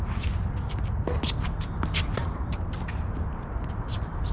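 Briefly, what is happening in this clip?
Tennis rally.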